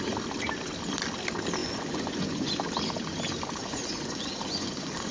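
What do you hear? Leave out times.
Steady trickle of running water with small birds chirping intermittently.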